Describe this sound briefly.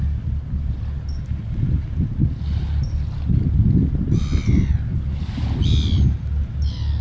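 Wind buffeting the microphone, with a few harsh bird calls over it.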